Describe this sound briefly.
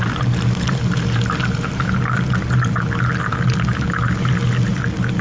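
A thin stream of hot liquid pouring from a metal kettle into an enamel mug, splashing steadily.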